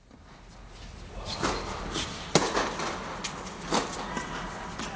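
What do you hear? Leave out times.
Tennis rally.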